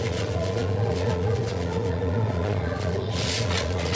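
A small plastic bag of sesame seeds crinkling in the hand as the seeds are shaken out over a dish, with a short rustle about three and a half seconds in. Under it runs a steady low hum.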